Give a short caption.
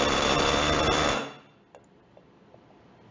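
Pneumatic air drill pressed into the centre hub of a steel go-kart wheel, running in bursts.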